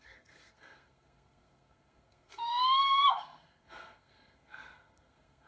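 A young woman's gasping, crying breaths, then a loud high-pitched whimpering cry about two and a half seconds in that holds for under a second and drops off sharply in pitch, followed by a few more gasping breaths: distress while she waits to see her exam result.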